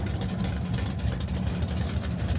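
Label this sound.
car engine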